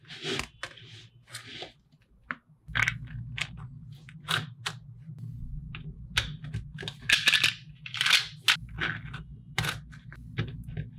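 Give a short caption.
Small magnetic balls clicking and snapping together as they are handled, with irregular sharp clicks and short rattling clusters of clicks.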